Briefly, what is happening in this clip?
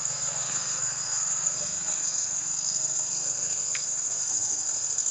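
Insects trilling steadily in a continuous high-pitched drone.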